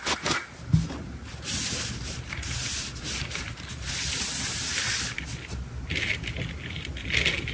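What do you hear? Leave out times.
Hands handling a small plastic toy and its accessories: scattered light taps, clicks and rustles.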